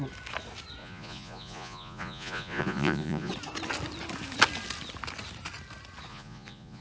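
Repeated short, high bird chirps, each sliding down in pitch. A short low call sounds about halfway through, followed by a sharp tap.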